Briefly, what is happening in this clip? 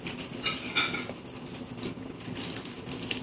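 Soft clicks and smacking mouth sounds of a toddler chewing a seaweed wrap and sucking her fingers.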